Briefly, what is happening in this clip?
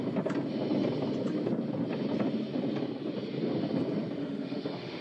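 A steam-hauled passenger train pulling out of a station, its carriages rumbling and clattering on the rails.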